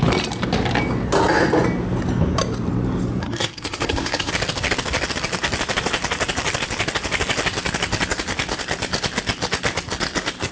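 A few sharp knocks from a copper cocktail shaker being readied, then, from about three and a half seconds in, a fast steady rattle of ice inside the shaker as it is shaken hard.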